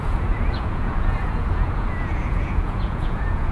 Xinsheng Park - Taipei EXPO Park - in the Park
in the Park, Environmental sounds, Traffic Sound, Tourist, Clammy cloudy, Binaural recordings, Zoom H4n+ Soundman OKM II